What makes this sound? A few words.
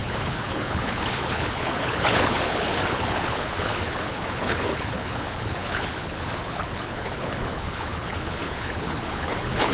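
waves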